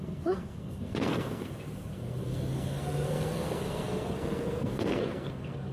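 Fireworks going off: two sharp bangs, one a little over half a second in and one about four and a half seconds in, each with an echoing tail. Between them a low hum rises slightly in pitch.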